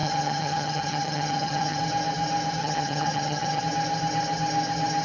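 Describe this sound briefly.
Milling machine table power feed motor running steadily with a constant whine, traversing the table.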